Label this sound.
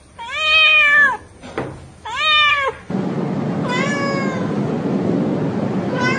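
cat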